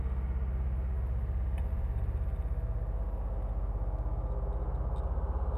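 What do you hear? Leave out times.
Boat engine running steadily, a low throbbing drone with a fast, even pulse.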